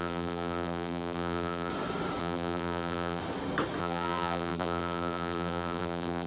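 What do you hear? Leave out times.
Wide-format roll laminator running as printed perforated window vinyl feeds through its rollers: a steady mechanical hum.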